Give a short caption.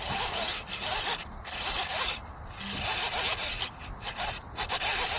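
Rod, reel and handling noise while a hooked northern pike is fought in.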